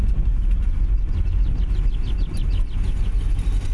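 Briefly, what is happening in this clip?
Steady low rumble of a Honda car's tyres and engine, heard from inside the cabin while it drives at a constant speed.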